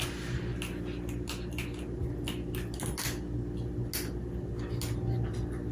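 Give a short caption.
Irregular light clicks and taps of a small plastic toy knocking and skidding on a wooden floor as a cat bats at it.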